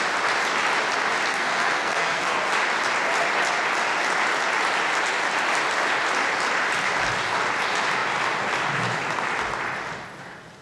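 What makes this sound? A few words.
applause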